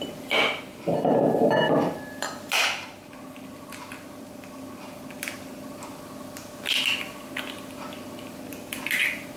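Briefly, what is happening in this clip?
Eggs cracked one after another over a porcelain bowl with a metal table knife: scattered sharp taps and clinks of the knife on the shells and the bowl.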